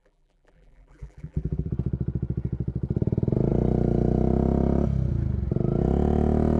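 Yamaha WR125X's single-cylinder four-stroke engine, fitted with an aftermarket Exil half exhaust, starting about one and a half seconds in and idling with an even beat. It is then revved up twice and drops back to idle near the end.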